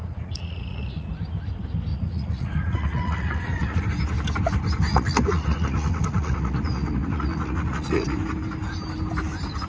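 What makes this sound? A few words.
dog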